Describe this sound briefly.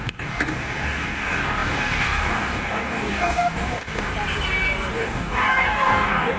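Steady road-traffic noise from passing vehicles: engine rumble and tyre hiss, with men's voices faintly underneath.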